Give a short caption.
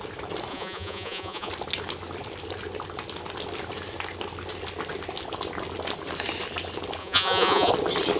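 Jute-leaf and pork broth bubbling at a rolling boil in a large aluminium kadai, stirred with a wooden spoon.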